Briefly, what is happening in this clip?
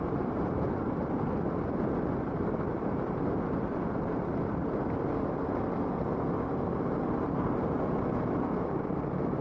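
Royal Enfield Meteor 350's single-cylinder engine running on the move under steady wind and road rush.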